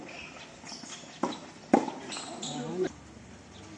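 Tennis rackets striking the ball during a doubles rally: sharp pops, two of them about half a second apart a little past the middle, the second the loudest. Brief voices follow.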